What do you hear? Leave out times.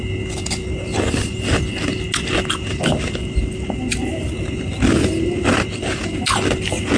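Slushy freezer frost being bitten and chewed up close.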